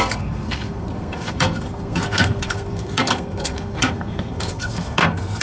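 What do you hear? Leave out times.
Metal spatula clinking and scraping against a barrel smoker's wire grill rack as smoked fish is lifted off.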